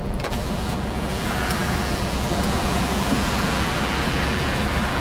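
Steady engine and tyre noise of a Peugeot car heard from inside its cabin while driving at moderate speed, about 50 km/h.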